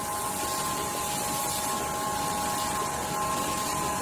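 Rotary tube screen printing machinery running: a steady mechanical hum with a few constant high whining tones over it.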